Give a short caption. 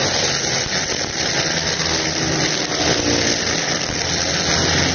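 Four-stroke brush cutter engine running steadily at working speed, its nylon trimmer line whirring as it cuts short grass along a concrete curb.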